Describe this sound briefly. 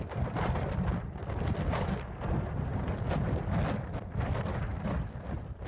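Gale-force wind buffeting the microphone.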